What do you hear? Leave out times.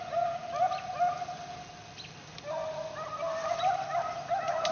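A pack of beagles baying as they run a rabbit's track, several voices overlapping in a continuous chorus. The baying drops out briefly a few times.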